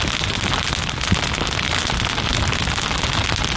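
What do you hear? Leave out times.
Open wood campfire burning high, crackling with frequent sharp pops over a low rumble.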